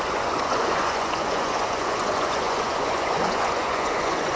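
Shallow, fast river water rushing over rocks in a steady, even rush.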